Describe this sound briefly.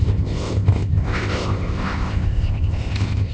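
Nylon mesh net rustling and scraping as it is handled and pulled, in irregular swishes.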